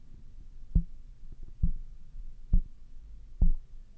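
Fingers tapping on the body of a Shure SM7B dynamic microphone, picked up by the microphone itself as handling noise: five dull, low thuds a little under a second apart, each with a short low ring, a test for body resonances.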